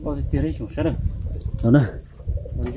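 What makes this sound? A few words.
bird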